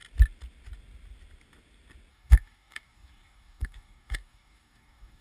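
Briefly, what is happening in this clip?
Scattered sharp knocks and clicks, about seven in all.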